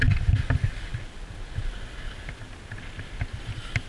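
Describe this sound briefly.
Skis sliding and scraping over packed snow, heard muffled.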